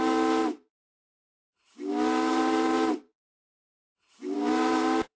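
A ship's horn sounding three blasts, each a chord of several tones, the last one shorter and cut off suddenly.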